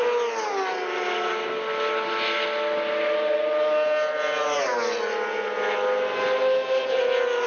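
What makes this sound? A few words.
racing sidecar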